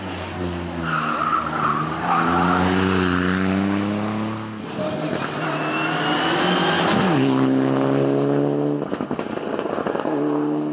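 Rally cars driven flat out one after another, engines revving hard as they climb through the gears. A Mitsubishi Lancer Evolution's turbocharged four-cylinder rises in pitch, drops sharply at a gear change about halfway in, and revs up again as it pulls away.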